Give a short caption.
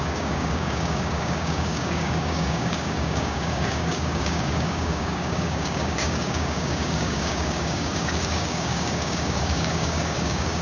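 Cooking sizzle.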